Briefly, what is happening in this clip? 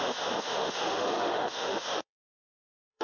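AR-15 rifles in .223 firing rapid strings of shots, several strings in a row, each string dying away in an echo.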